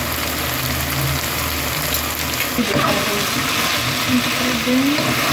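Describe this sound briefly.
Pequi and chunks of carne de sol sizzling in an aluminium pot on a gas burner, a steady hiss, while a spoon stirs them, with scattered scrapes and knocks of the spoon against the pot.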